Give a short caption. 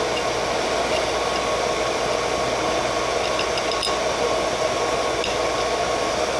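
Steady whirr of a 3D printer's small cooling fans.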